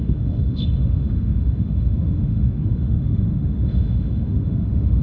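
Steady low outdoor rumble, with a small bird giving a short high chirp twice: about half a second in and near the end.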